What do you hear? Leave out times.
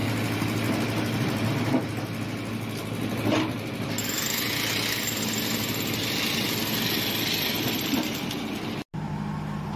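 JCB 3DX backhoe loader's diesel engine running steadily as it digs.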